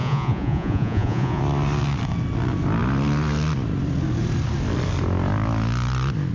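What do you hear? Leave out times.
Racing quad engines revving hard, the pitch rising and falling again and again as they accelerate and shift.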